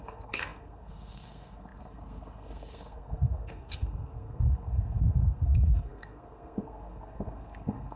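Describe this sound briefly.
Close-up eating sounds: wet chewing and mouth clicks as spaghetti is eaten, with a fork working in a paper tray.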